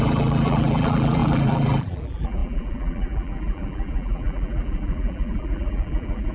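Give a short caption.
2005 Huskee LT4600 riding lawn mower's engine running.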